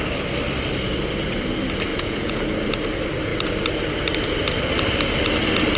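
Yamaha XTZ125 motorcycle's single-cylinder four-stroke engine running steadily at low revs as the bike creeps along in slow traffic.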